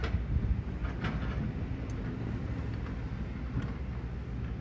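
Diesel engine of heavy construction machinery running with a steady low rumble, with a few sharp knocks and clanks spread through.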